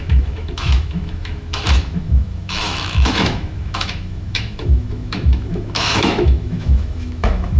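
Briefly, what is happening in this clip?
Hands fitting a metal clamp over fiberglass exhaust wrap on a motorcycle header pipe: scattered clicks, small knocks and rustles of the clamp and wrap.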